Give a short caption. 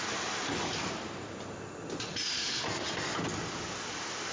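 Tobacco packaging machine working through its cycle.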